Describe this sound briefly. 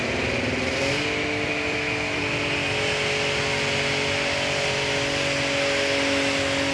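Diesel engine of a modified John Deere garden pulling tractor under full load pulling a weight-transfer sled.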